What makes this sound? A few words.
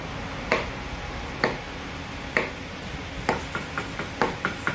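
mallet and chisel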